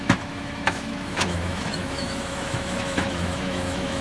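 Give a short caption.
Freightliner Labrie split-body garbage truck with its diesel engine idling.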